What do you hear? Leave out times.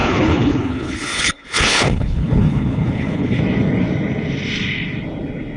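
Amateur high-power rocket motor firing at liftoff.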